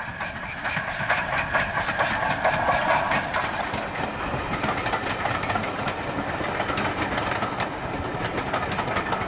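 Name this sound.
steam locomotive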